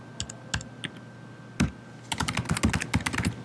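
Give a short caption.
Typing on a small laptop keyboard: runs of rapid key clicks in several bursts, separated by pauses and a few single keystrokes.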